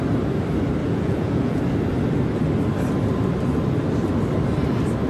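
Boeing 787 jet airliner's engines running, a loud, steady low rumble.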